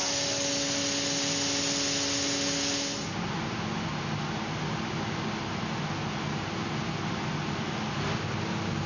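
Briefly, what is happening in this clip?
Selexx Chief CNC router running with its dust extraction.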